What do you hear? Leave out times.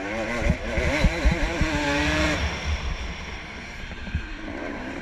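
Dirt bike engine run hard on a rough trail, its pitch climbing and dropping again and again with the throttle, with occasional sharp thumps.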